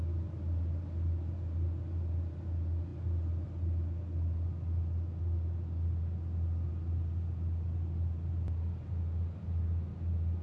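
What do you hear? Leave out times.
Steady deep drone of the boat's engine while under way, with the rushing hiss of its churning wake.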